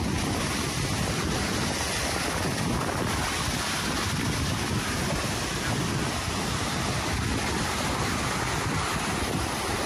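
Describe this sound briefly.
Rough surf breaking and washing up a sandy beach: a steady rush of water that swells now and then as waves come in.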